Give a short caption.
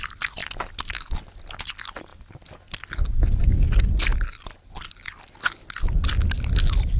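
Ear-licking ASMR mouth sounds: a continuous stream of quick, wet tongue and lip clicks close to the microphone.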